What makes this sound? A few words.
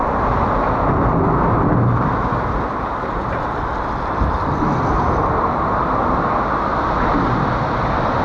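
road traffic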